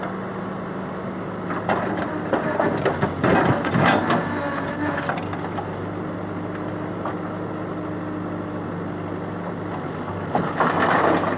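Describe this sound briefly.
Diesel engines of a backhoe loader and a farm tractor running steadily.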